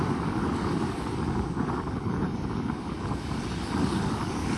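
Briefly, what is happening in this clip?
Small waves washing up a sandy beach, mixed with wind noise on the microphone as a steady low rumble.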